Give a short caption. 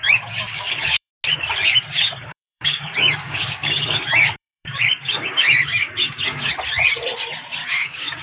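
A flock of caged cockatiels chirping and squawking continuously, many short rising calls overlapping, broken by a few brief dropouts in the sound.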